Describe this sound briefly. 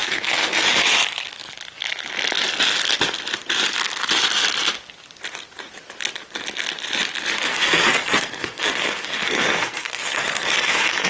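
Grey plastic courier mailer bag crinkling and rustling as it is torn open and handled, with a couple of short pauses.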